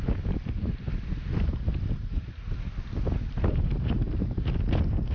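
Wind buffeting the microphone: a loud, gusty rumble with scattered crackles.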